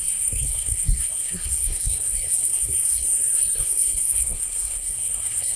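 Steady high-pitched chorus of insects, with occasional soft low rumbles.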